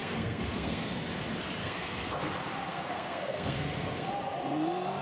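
Ice rink sound during play: a steady noise of skates on the ice and arena hubbub, with a rising hum that comes in about four and a half seconds in and levels off.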